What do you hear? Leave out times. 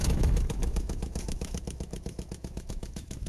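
Railroad motorcars (track speeders) running past on the rails, their small engines popping in a rapid, even beat.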